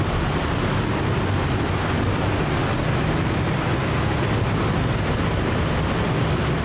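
Steady hum of busy street traffic, an even wash of engine and road noise with no single vehicle standing out.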